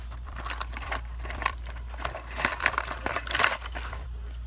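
Rustling and crinkling of paper with sharp clicks from small objects being handled, thickest from about two and a half to nearly four seconds in, over a steady low hum.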